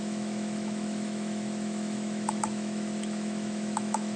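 Computer mouse buttons clicking: one click just after the start, then two quick pairs of clicks about two and a half and four seconds in, over a steady electrical hum.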